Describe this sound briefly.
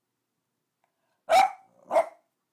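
Boston terrier barking.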